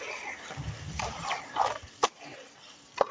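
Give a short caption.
Hands squeezing and crumbling wet, gritty cement and gravel chunks in a plastic tub of water: irregular wet crunches, gritty clicks, squelches and small splashes.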